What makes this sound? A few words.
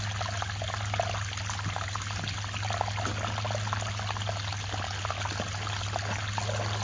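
pipe outflow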